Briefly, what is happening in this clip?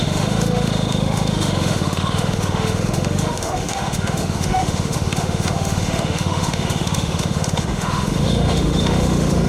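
A running bull's hooves clopping on a dirt road, over the steady running of motorcycle engines close behind, with men shouting at intervals.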